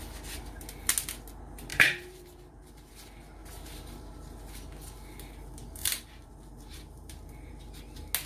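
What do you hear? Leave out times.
A frozen mud crab being broken apart by hand: about a dozen sharp cracks and knocks, spaced irregularly, as the legs and claws are snapped off and dropped into a stainless steel bowl, some with a brief metallic ring.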